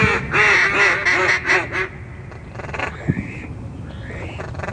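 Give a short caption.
Duck call blown from the blind, mallard-style quacking.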